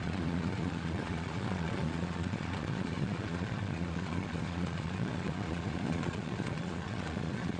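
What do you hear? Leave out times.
A Southern Pacific diesel locomotive moving along the track, heard from a vehicle pacing it on the road: a steady, deep rumble of engine and running noise.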